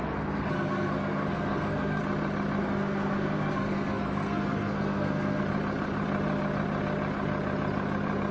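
An engine idling steadily, a loud, even drone that does not change.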